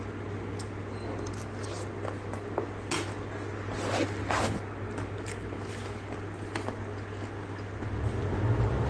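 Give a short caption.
Metal fork clinking and scraping on a ceramic plate while eating.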